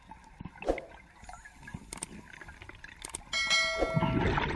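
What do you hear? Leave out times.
Scuba diver breathing underwater through a regulator.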